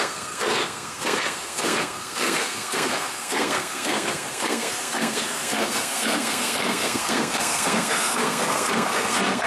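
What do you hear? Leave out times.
LNER B12 steam locomotive pulling away with its train.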